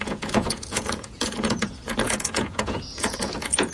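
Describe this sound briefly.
Keys on a ring jangling, with many quick irregular metal clicks, as a car key is worked back and forth in a stiff door lock freshly sprayed with WD-40 to loosen the dirt inside.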